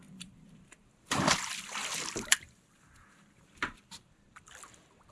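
Water splashing and sloshing for about a second, ending in a sharp knock, as a released catfish goes back into the lake; a single light knock follows later.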